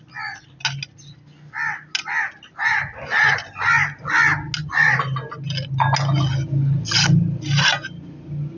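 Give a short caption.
Crows cawing over and over in runs of short, evenly spaced calls.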